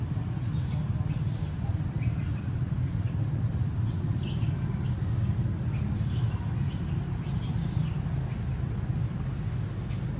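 Long-tailed macaques giving repeated short, high-pitched squeals and squeaks during rough play, over a steady low rumble.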